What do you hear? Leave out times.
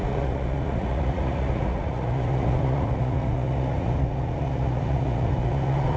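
Suzuki Bandit 600's inline-four engine heard from the saddle.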